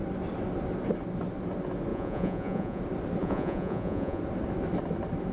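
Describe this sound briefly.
Running noise of a Toei 5300-series subway train heard inside the passenger car: a steady rumble of wheels on rails with a steady whine, and occasional sharp clicks from the track.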